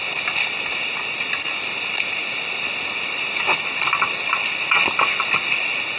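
Climbing tree stand being inched up a tree trunk: irregular knocks, clicks and scrapes of its metal frame against the bark, with a few louder clunks around the middle.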